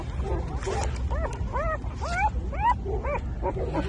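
Newborn puppies whimpering and crying: a quick run of short, high squeals that rise and fall in pitch, the distress calls of pups left without their mother.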